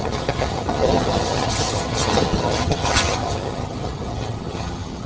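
Sheets of paper rustling softly as they are picked up off a bed and handled, with a few crisp strokes about one to three seconds in.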